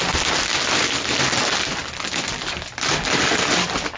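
Plastic bag packaging crinkling and crumpling as it is handled and pulled open around a heavy bag of rock, with a short lull about three seconds in.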